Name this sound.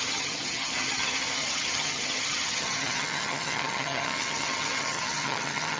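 sewing machine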